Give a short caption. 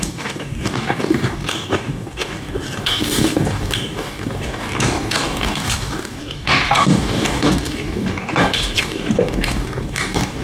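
Eating sounds at a meal table: spoons and chopsticks clinking against bowls and dishes.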